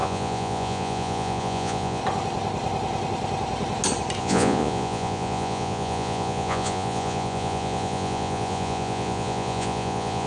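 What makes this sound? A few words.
spray can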